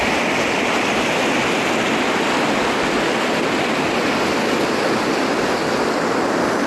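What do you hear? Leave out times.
Mountain river rushing over stones.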